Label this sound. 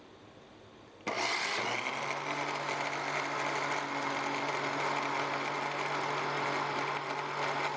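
blender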